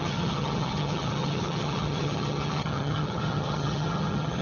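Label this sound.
gas torch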